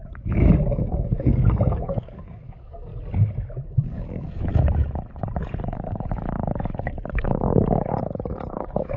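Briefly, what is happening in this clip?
Muffled underwater noise picked up by a camera submerged in a river: a low, uneven rumbling and gurgling of moving water that swells and fades, with a few faint knocks.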